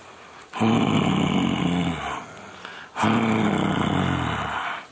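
Mountain gorilla giving two long, deep, rough rumbling grunts, one after the other with a short gap between them.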